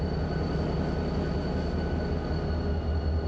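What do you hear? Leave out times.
Roundhouse turntable slowly turning under a 4-6-0 Camelback steam locomotive: a steady low drive hum with a thin high whine held over it.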